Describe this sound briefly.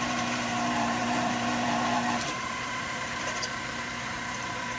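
Mini lathe running as a twist drill in the spinning chuck is fed into a steel blank clamped in the tool post.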